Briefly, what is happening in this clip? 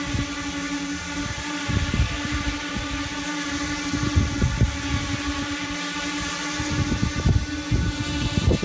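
Quadcopter's brushless motors and propellers whining at a steady hover pitch over an uneven low rumble.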